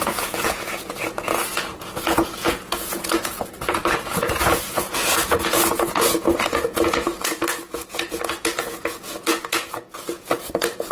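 Thin plastic shim sheets crinkling and crackling in quick, irregular clicks as they are rolled and pushed down around the voice coil of a subwoofer being reconed, centring the coil in the gap. A faint steady hum runs underneath.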